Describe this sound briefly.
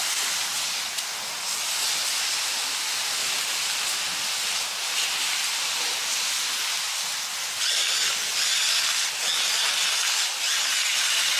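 Skirt steak and vegetables sizzling in skillets over a log fire.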